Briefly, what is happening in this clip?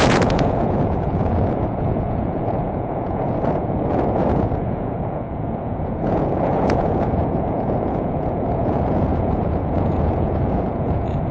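Onboard sound of a Honda Deauville NT650V motorcycle on the move: its V-twin engine runs steadily under a constant wind rumble on the microphone.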